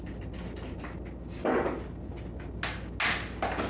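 A man gulping water from a plastic gallon jug, with faint rapid small ticks, then a sudden louder sound a little before halfway and a few sharp knocks near the end as the jug comes down.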